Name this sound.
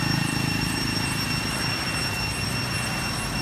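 engine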